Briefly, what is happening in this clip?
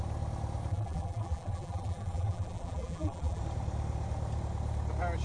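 Piper Warrior's four-cylinder Lycoming engine and propeller running steadily, a deep drone heard from inside the cabin.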